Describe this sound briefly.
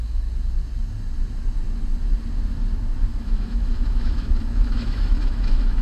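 Wind rushing over a camera mounted on the trunk of a moving car, with a low rumble of road and tyre noise.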